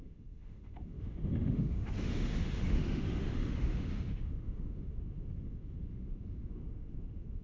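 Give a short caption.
Rushing air buffeting the camera microphone in flight under a tandem paraglider: a loud, low rumble.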